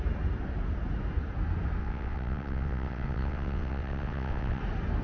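Steady low rumble of outdoor street noise in a downtown area.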